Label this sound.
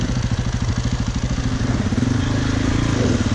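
motorcycle engine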